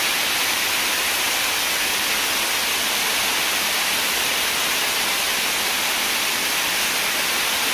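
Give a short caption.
Heavy rain pouring down steadily onto flooded ground: a dense, even hiss that does not let up.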